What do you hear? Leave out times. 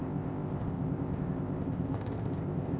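Car driving, heard from inside the cabin.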